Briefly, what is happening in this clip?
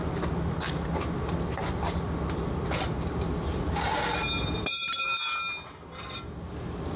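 Metal hand tools clinking and knocking against the steel pin box of a fifth-wheel hitch.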